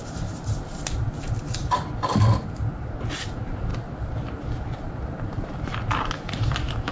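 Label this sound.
plastic wrapper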